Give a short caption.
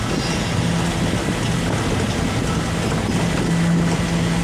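A moving vehicle: a steady engine hum over road and wind noise.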